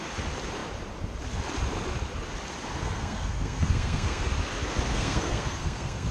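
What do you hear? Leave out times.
Small waves breaking and washing up a sandy shore.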